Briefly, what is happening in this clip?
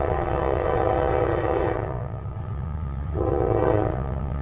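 CSX diesel freight locomotive's multi-note air horn blowing the grade-crossing signal, long, long, short, long, over the low rumble of the approaching train. The rumble grows steadily louder as the train nears and reaches the crossing.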